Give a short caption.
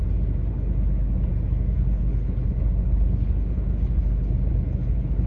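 Long intermodal freight train of double-stacked containers and trailers on flatcars rolling past, a constant low rumble heard from inside a waiting car.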